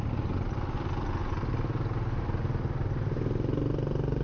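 An old motorcycle's engine running steadily while creeping through stopped traffic.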